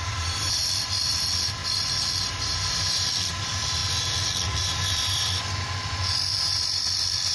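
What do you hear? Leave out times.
Belt-driven wood lathe running with a steady hum while a long chisel cuts into the spinning wooden blank.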